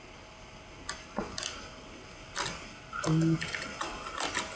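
Computer keyboard keys clicking as a title is typed: a sparse run of single keystrokes starting about a second in.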